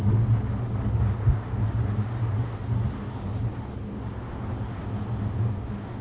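Wind rumbling on the microphone over the wash of surf breaking on a beach, with one brief thump just under one and a half seconds in.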